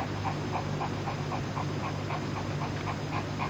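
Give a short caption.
Shih Tzu mother panting in labour.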